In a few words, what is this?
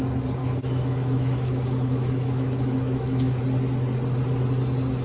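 motor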